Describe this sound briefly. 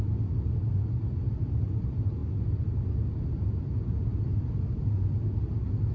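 Airbus A350-900 cabin noise heard from a window seat: a steady low rumble of engines and airflow while the jet is on approach.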